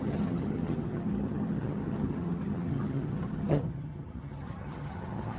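Street traffic: a motor vehicle's engine running with a steady low hum, which rises briefly in pitch and cuts off a little under three and a half seconds in, followed by a hiss near the end.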